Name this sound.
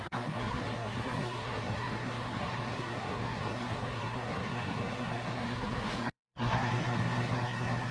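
appliance motor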